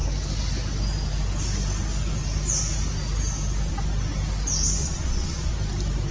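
Forest ambience: a steady low background hum under high-pitched buzzy chirping calls that come and go, two of them sliding down in pitch about two and a half and four and a half seconds in.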